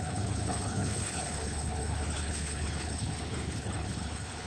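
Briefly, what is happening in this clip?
Two EMD diesel locomotives, a WDG4D and a WDP4, passing under power.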